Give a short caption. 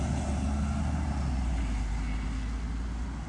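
LiAZ 5292.67 city bus with a compressed-natural-gas YaMZ-53624 engine pulling away from a stop.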